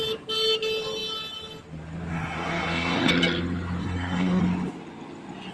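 A vehicle horn honks twice in long, steady blasts during the first two seconds. Then a heavy truck's engine drones past close by, with tyre and road noise, loudest between about three and five seconds in.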